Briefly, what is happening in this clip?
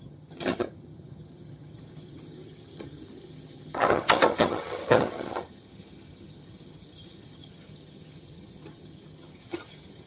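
Metal pressure-canner lid being worked off the pot.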